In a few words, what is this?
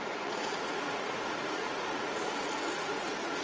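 background noise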